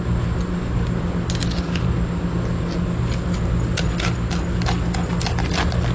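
Fillet knife cutting into a yellow jack and scraping over its bones and the table: a scatter of short scratchy clicks, bunched about one and a half seconds in and again from about four to six seconds, over a steady low hum.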